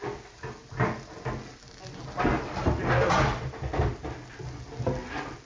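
Beyond Steak plant-based tips frying in oil in a cast iron skillet: a steady sizzle with a few louder clatters.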